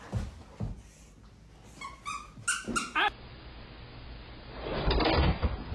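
A dog's short high-pitched whines and yips, a few in quick succession with rising pitch, then a single loud, short noise near the end.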